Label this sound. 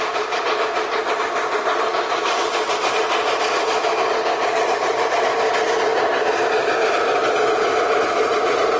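steam locomotive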